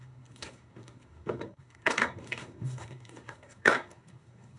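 Homemade slime being squeezed, kneaded and pulled apart by hand: several short sticky squelches, the loudest about two seconds in and just before four seconds.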